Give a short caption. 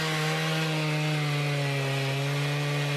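Two-stroke chainsaw in a portable chainsaw mill, running hard as it rips a log lengthwise.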